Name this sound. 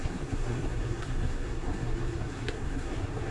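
soldering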